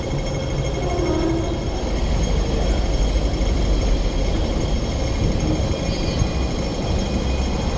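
Hong Kong double-decker electric tram running over street track toward the listener, a steady low rumble that swells around the middle.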